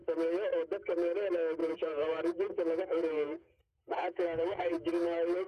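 Speech only: a man talking in Somali over a phone line, with a brief pause about two-thirds of the way through.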